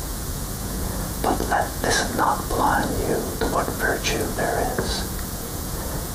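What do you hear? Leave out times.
A man whispering lines of a poem in a slow reading, with short pauses between phrases.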